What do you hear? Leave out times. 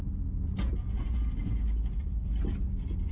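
JCB 3-tonne mini excavator's diesel engine running steadily under load, heard from inside the cab. Its hydraulics work the boom and bucket.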